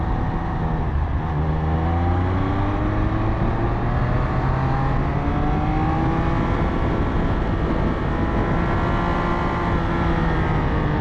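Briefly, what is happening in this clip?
Triumph Speed Triple 1200 RS inline three-cylinder engine under way, its note rising and falling repeatedly as the rider opens and closes the throttle through the bends, over steady wind rush.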